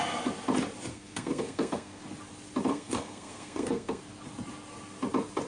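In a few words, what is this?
footsteps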